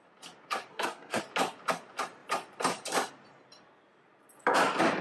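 Screwdriver clicking evenly, about four clicks a second, as a screw is backed out of the back of a TV. Near the end come a couple of louder clacks.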